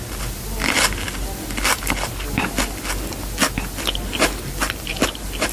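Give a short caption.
A person biting into and chewing raw cucumber.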